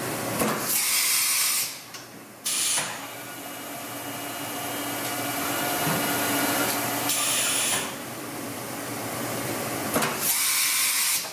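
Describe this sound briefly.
Matsuura MC-760VX CNC vertical machining center running under power: a steady whir and hiss.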